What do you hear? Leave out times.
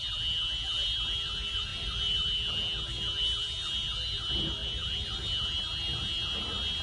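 Car alarm going off: a steady piercing high tone with a fast warbling up-and-down wail beneath it.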